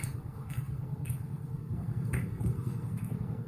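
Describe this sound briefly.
Eating sounds: chewing and scattered wet clicks and smacks as rice and rendang are mixed and eaten by hand, over a steady low hum.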